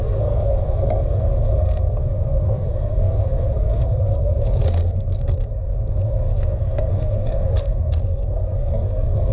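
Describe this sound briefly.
Bicycle rolling along a tarmac lane: a steady low rumble of wind buffeting and road vibration on the microphone, with a steady hum of tyre noise above it. A few faint clicks and ticks come through.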